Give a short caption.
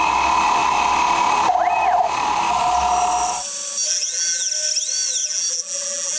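CNC milling machine cutting aluminum with a 90-degree spotting drill used as a chamfer mill. The spindle and cut run steadily, and whining motor tones sweep up and down in pitch as the table moves.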